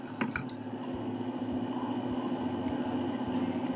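A steady low hum with a constant pitch, with a few small clicks about half a second in as fingers pick at food.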